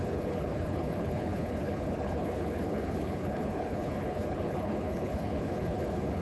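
Steady low room noise, a constant drone with no distinct events.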